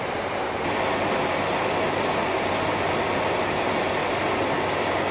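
Steady rushing airflow noise on a Boeing 747-8 flight deck at cruise, with a faint low hum underneath, growing slightly louder about a second in.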